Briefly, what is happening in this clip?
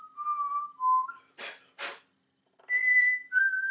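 A person whistling a tune, a string of clear held notes.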